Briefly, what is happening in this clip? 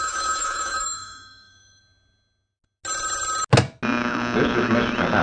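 Old desk telephone bell ringing.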